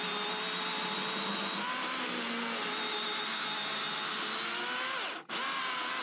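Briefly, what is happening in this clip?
Milwaukee M18 cordless chainsaw cutting through a log, its electric motor whining steadily under load.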